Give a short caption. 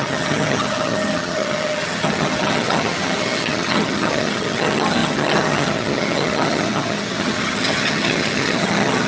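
Small electric motors and plastic gears of a wired toy excavator whirring as it drives and works its arm. A thin steady whine comes and goes, and plastic clicks and knocks are scattered throughout.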